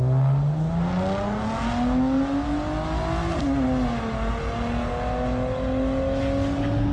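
Pickup truck's engine revving hard during a burnout, its pitch climbing steadily for about four seconds, dropping briefly, then held high and creeping up again.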